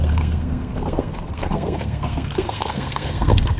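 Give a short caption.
A hooked rainbow trout splashing and thrashing at the surface of a shallow stream as it is reeled in on a spinning reel.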